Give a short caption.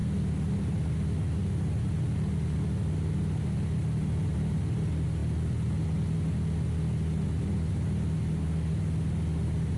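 High-wing light aircraft's piston engine and propeller droning steadily in cruise flight, heard from a camera mounted on the airframe.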